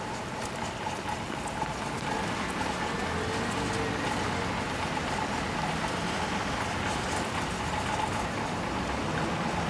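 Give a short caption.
Steady city road-traffic noise.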